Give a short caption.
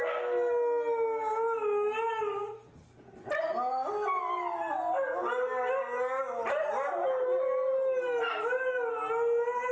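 Huskies howling together, several long, wavering howls overlapping, many sliding downward in pitch.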